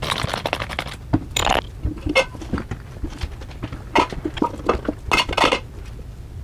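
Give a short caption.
A new motorcycle tire being handled and worked onto its wheel rim by hand: irregular clicks, knocks and scrapes of rubber against the metal rim, with a few longer rubbing swishes.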